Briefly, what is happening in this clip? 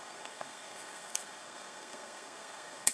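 Scattered small clicks and ticks of hands working fly-tying tools and materials at the vise.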